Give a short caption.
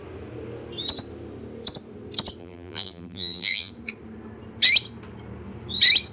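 Kolibri ninja (purple-throated sunbird) calling.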